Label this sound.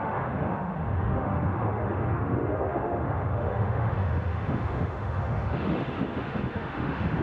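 jet aircraft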